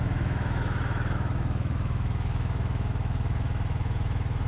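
Auto-rickshaw's single-cylinder engine running steadily on the move, heard from inside the open cabin, with a fast, even pulse of firing strokes.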